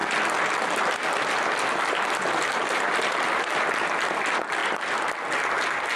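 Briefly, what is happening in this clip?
Congregation applauding.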